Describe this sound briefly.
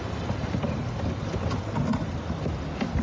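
Live fish flapping and slapping in a plastic crate and a wet cast net, with water splashing and dripping: an irregular patter of small wet slaps over a steady wash of noise.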